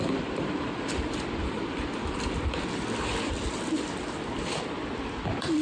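Cardboard box and plastic wrapping being handled as a product is slid out of its packaging: soft rustling with scattered light knocks and crackles. A short steady hum-like tone comes in near the end.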